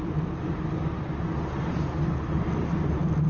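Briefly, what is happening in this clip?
Steady road noise and engine drone inside a Suzuki Alto's cabin as it drives, picked up by the dashcam's microphone.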